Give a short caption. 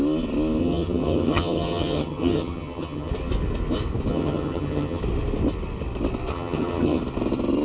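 1996 Kawasaki KX250 single-cylinder two-stroke dirt bike engine with an FMF Gnarly expansion-chamber exhaust, ridden hard: its revs rise and fall over and over as the throttle is worked, with a few brief drops where the throttle is shut.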